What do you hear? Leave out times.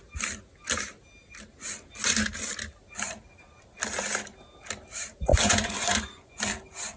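LEGO Mindstorms Robot Inventor robot solving a Rubik's cube: a string of short, irregular scraping clicks as its motors turn the cube and twist its layers.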